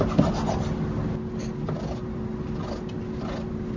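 Chef's knife slicing through a seared steak and tapping on a wooden cutting board: a few soft knocks, most of them in the first second, over a steady low hum.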